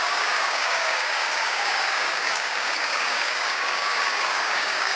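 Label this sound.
applause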